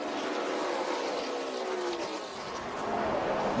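Stock car V8 engines running as race cars pass on track, their pitch sliding gradually lower as they come off speed after the checkered flag.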